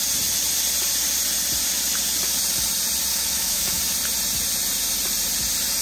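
Compressed air hissing steadily through an air-line tyre inflator into a tyre whose bead is not yet seated on the rim.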